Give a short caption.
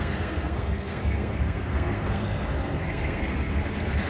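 Intermodal freight train cars rolling past: trailer-on-flatcars and double-stack container well cars, their steel wheels on the rails making a steady, continuous low rumble.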